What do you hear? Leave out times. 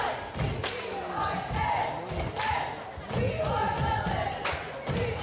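Basketball game in a gym.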